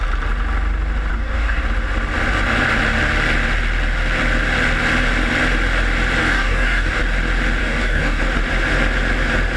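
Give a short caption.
The Maule M5-235's 235-horsepower Lycoming six-cylinder engine and propeller run steadily at high power through a takeoff roll on grass, with wind rushing over the wing-mounted microphone.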